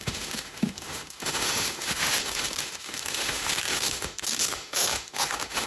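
Clear plastic bag crinkling and rustling in irregular bursts as hands pull it off a cardboard gift box, with the loudest crackles about three and a half to five seconds in.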